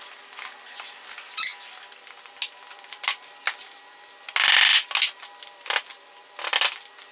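Light clicks and taps of thin plywood spline strips and glue-up parts being handled on a workbench, with a short scraping rush about four and a half seconds in.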